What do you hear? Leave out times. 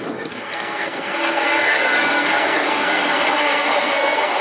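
A Class 66 diesel-hauled coal train, its hopper wagons running past close by with a steady rumble of wheels on rail and a ringing hum.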